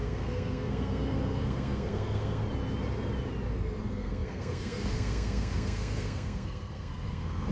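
Mercedes-Benz OM906LA six-cylinder diesel of an O500U city bus running under way, heard from inside the passenger cabin as a steady low rumble with a thin high whine that rises and falls. A burst of hiss comes about four and a half seconds in and lasts about two seconds.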